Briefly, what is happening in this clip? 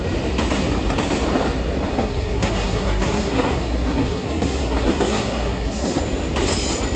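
Amtrak Auto Train rolling past close by, from bilevel Superliner cars into enclosed autorack car carriers: a steady rumble, with the steel wheels clicking over the rail joints.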